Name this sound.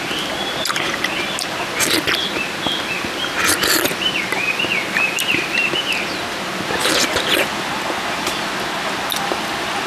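slurping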